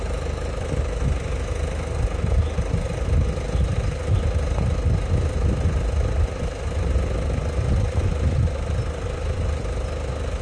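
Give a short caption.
Wind buffeting the microphone in uneven low gusts, with a faint steady hum held on one pitch.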